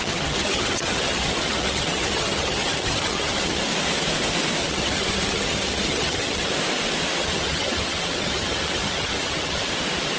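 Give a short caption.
A steady, even rushing noise.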